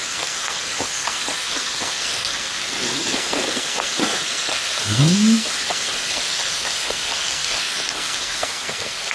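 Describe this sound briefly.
Pork belly slices sizzling on a griddle: a steady frying hiss with scattered small pops.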